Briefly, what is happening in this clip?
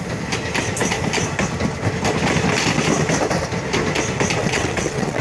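Indian Railways passenger train passing close by, a loud steady rush with rapid clicking of the coaches' wheels over the rail joints.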